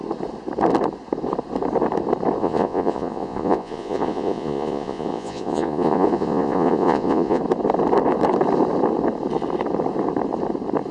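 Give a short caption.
Wind buffeting the microphone on the deck of a moving boat.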